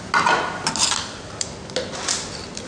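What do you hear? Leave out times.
Scattered light clicks and knocks of a plastic jar being handled: its screw cap is taken off and set down on the bench, and the jar is tilted to tip powder into a glass beaker of water.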